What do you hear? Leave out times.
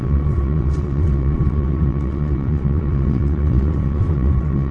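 JR Hokkaido limited express diesel train running at speed, a steady low rumble with a constant high whine over it.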